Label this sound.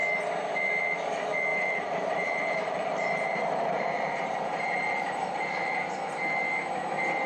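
reversing beeper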